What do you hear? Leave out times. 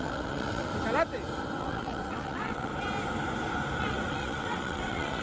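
Steady, loud drone of running machinery, holding several even tones without change.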